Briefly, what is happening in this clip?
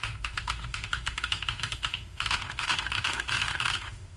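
Fast, continuous typing on a Keychron V10 mechanical keyboard with a steel plate, fitted with Homoo Sea Salt Lemon switches: a dense run of key clicks with a few brief pauses.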